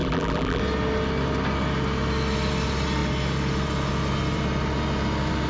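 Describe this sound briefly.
Diesel engine of a piece of heavy equipment running steadily.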